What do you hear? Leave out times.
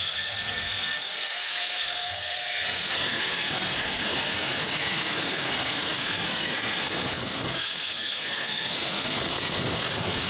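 Handheld angle grinder with a cutting disc running at a high steady whine and cutting into a ceramic staircase tile in repeated passes, the gritty grinding noise coming and going as the disc is pressed into the tile and lifted out, cutting an opening for an electrical outlet.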